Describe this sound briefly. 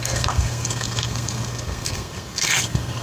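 Sea urchin being handled and cleaned by hand: irregular crunching and crackling clicks from its spiny shell, with a utensil scraping inside the shell.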